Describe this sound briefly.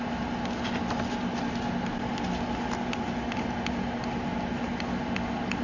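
Steady low hum in the room, with scattered light clicks and scrapes as hands work small metal parts: steel wires, a lead weight and a file.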